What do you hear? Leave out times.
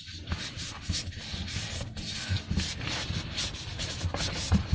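A hand rubbing and pressing an eggshell sticker flat onto a board, smoothing it down. The rubbing is steady.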